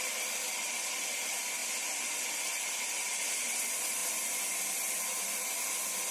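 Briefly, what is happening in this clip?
Sawmill vertical band saw running and cutting through timber: a loud, steady, high-pitched rushing noise with a thin whine held throughout.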